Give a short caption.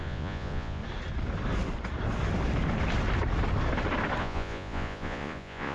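Wind buffeting the microphone and knobby tyres rolling over dirt as an enduro mountain bike descends a forest trail at speed, with scattered knocks and rattles from the bike hitting bumps and roots.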